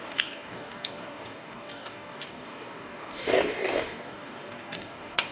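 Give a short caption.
Close-up eating sounds of a person eating stew with chopsticks.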